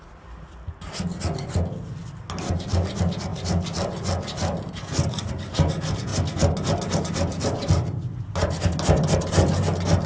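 Hand scraper rasping old sound-deadening material off the bare steel inside of a Caprice's roof in fast back-and-forth strokes. It starts about half a second in and stops briefly near the end before resuming.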